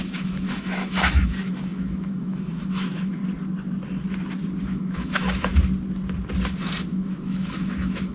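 Steady low hum, with faint rustling and a few light ticks from hands tying a knot in fishing line.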